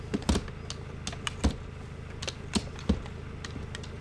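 A steady low mechanical hum, with a handful of sharp knocks and clicks over it, the loudest a little after a second in.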